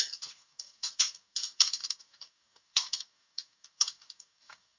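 Typing on a computer keyboard: a run of irregular keystrokes with short pauses between bursts.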